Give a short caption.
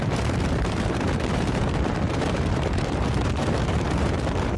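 Wind buffeting the microphone from a moving car.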